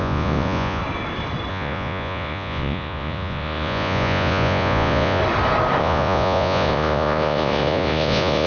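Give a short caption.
Boeing 777 freighter's GE90 turbofan engines on landing approach: a steady jet rush.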